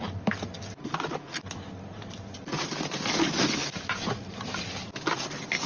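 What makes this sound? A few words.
bubble wrap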